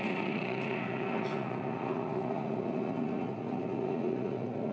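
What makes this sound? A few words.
hum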